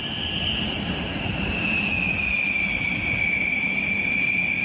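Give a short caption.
Dassault Rafale fighter's twin M88 turbofan engines running on the ground with a loud high-pitched whine over a rushing noise.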